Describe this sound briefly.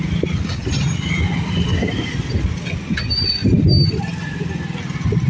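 Motorcycle and scooter engines running at low revs as road traffic crosses a level crossing.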